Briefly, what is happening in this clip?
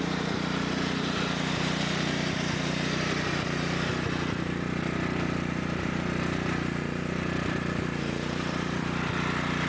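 A 1993 Sears Craftsman lawn tractor's 14 hp Kohler OHV engine running at a steady, unchanging speed as the tractor drives across an icy driveway.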